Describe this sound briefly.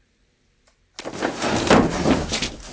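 Frantic rummaging: objects being shoved, knocked and dragged about in an uneven run of thuds and clatter.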